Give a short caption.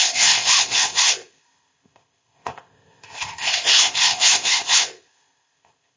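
Hand hacksaw cutting teeth into a steel saw plate, guided through the slot of a saw-tooth cutting jig.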